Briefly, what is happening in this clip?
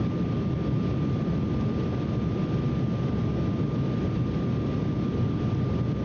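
Steady cabin noise inside an Embraer E170 airliner in flight: the low rush of airflow and the GE CF34-8E turbofan engines, with a thin steady whine above it.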